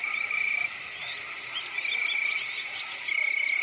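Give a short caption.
Frogs calling.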